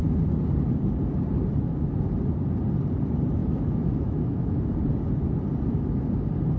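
Cabin noise of an Airbus A321 jet taxiing: a steady low rumble of its engines at taxi power and its wheels rolling over the pavement.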